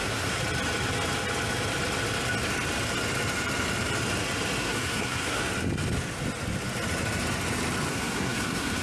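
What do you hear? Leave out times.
A 1996 Ford F350's 5.8-litre V8 gas engine running at idle, a steady sound.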